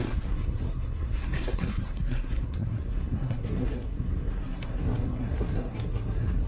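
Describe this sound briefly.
Wind buffeting the microphone of a bicycle-mounted camera, over the steady rumble of the bike rolling on asphalt.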